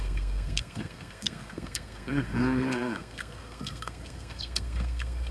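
Rice noodles slurped off a spoon and chewed, with wet mouth clicks and smacks, over a low rumble of wind on the microphone. About halfway there is a brief hum with a wavering pitch, lasting about a second.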